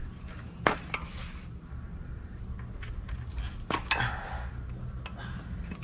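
A few sharp plastic clicks as the electrical connector plugs are unclipped from a 2009 Honda Civic's ignition coils: a pair about half a second in and another pair about three and a half seconds in, with smaller ticks between, over a steady low hum.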